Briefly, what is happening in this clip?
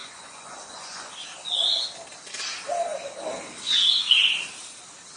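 Wild birds calling.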